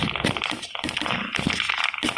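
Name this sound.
cardboard rustling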